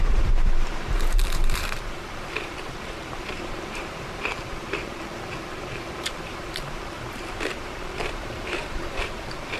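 A person biting into and chewing a crunchy fried snack: a burst of crunching about a second in, then scattered crunches as he chews.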